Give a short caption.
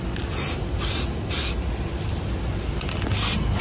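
Aerosol can of black spray paint spraying in a series of short hissing bursts, about ten in all, as a small steel bracket is coated.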